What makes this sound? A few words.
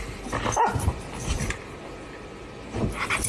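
dog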